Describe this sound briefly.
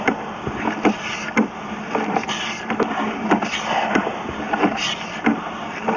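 Sewer inspection camera's push cable being pulled back out of the drain line.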